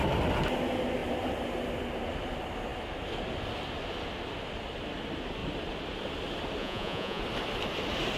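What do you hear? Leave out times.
Sea surf and wind on the microphone.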